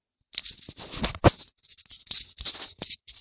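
Irregular rustling and scraping from a phone being handled and rubbed right at its microphone, starting about half a second in and cutting off shortly before the end.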